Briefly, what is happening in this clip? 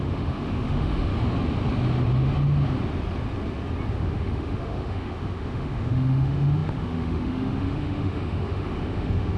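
Cars passing on the street alongside, with engine hum coming and going.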